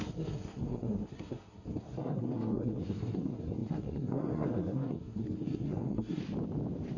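Wind buffeting the camera microphone, a loud, uneven low rumble that rises and falls, with a few brief brighter hissing gusts.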